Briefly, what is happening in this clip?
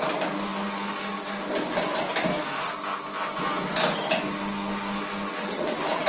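Handheld electric mixer running in a metal bowl: its motor hums in stretches, with sharp clatters and knocks of the beaters and tools against the bowl.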